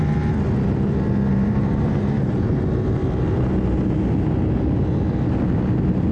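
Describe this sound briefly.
A 2017 Ducati Panigale 1299S's 1285 cc Superquadro V-twin, breathing through a full Akrapovic titanium exhaust, runs steadily at low revs.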